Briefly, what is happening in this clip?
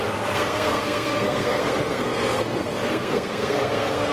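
A pack of Legends race cars at speed, their Yamaha motorcycle engines running at high revs. Many engine notes overlap, rising and falling as the cars accelerate and lift through the turns.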